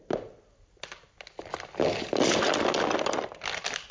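A couple of knocks, then about two seconds in a dense clatter of many small clicks as a packet of cutout alphabet letters is tipped out onto a board.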